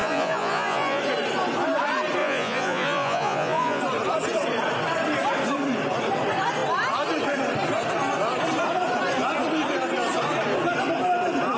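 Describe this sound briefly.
A crowd of men shouting and arguing over one another during a scuffle in a large hall, a steady din of many overlapping voices with no single speaker standing out.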